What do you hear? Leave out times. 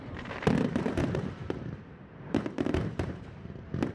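Fireworks going off one after another: shells launching and bursting in the sky.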